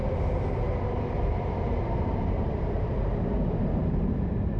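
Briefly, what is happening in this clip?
Inside a metro train car running through a tunnel: a steady rumble of wheels on rail with the whine of the electric traction motors.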